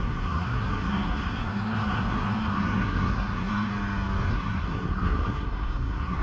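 Polaris snowmobile engine running steadily under the rider at cruising speed. Its note wavers slightly up and down, over a dense low rumble.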